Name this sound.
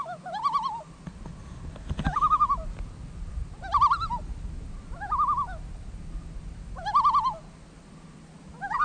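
bird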